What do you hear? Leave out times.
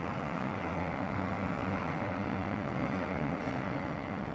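Steady drone of a tracked demolition excavator's diesel engine running, a constant noisy rush with a low engine hum beneath it.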